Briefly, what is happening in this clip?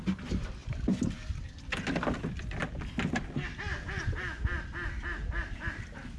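Knocks and bumps of work in a wooden boat.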